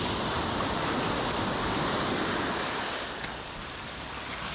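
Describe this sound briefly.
Ocean surf breaking and washing up the beach in shallow water, swelling loud and easing off again in several surges.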